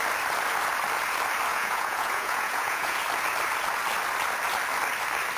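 Studio audience applauding steadily, a dense sustained clapping.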